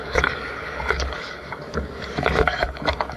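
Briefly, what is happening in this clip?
A nylon gill net hauled by hand out of reeds into a wooden boat: rustling and brushing of net and reed stems with scattered sharp knocks against the hull.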